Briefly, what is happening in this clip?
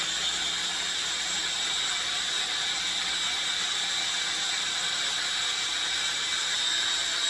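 Small electric food chopper running loaded with chilies, garlic and lime juice for a dipping sauce.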